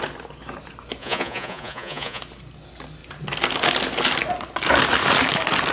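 Plastic bag of shredded cheese crinkling as it is handled and shaken out into a measuring cup: faint in the middle, louder in the last two seconds, with a knock about four and a half seconds in.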